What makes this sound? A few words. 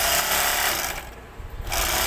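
overlock machine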